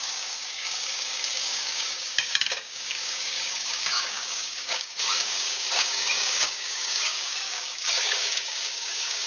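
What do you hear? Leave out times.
Cold tap water running onto salted napa cabbage in a stainless steel bowl while hands toss the leaves to rinse the salt off, a steady splashing hiss with a couple of brief breaks.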